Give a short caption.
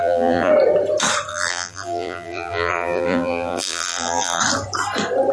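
Crunching and chewing of pieces of a baked clay pot (matki) held close to the mouth.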